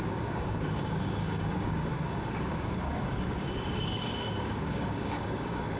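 Steady low background rumble with a few faint taps and two brief, faint high squeaks.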